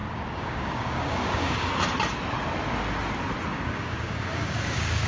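Street traffic: the steady noise of road vehicles going by, with a low engine rumble building over the last couple of seconds and one short, sharp clack about one and a half seconds in.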